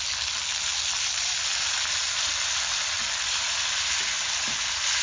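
Chopped tomatoes sizzling steadily in hot oil with garlic and ginger in a kadai, just after being added. A wooden spatula stirs them, with a few light knocks near the end.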